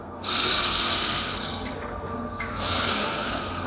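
A woman taking a slow, deliberate deep breath close to the microphone: two long, airy breaths, each about a second and a half, with a short pause between.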